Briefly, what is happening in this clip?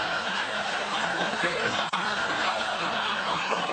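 Studio audience laughing.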